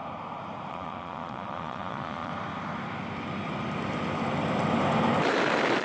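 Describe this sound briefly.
A road train's diesel engine and tyres growing louder as the truck approaches.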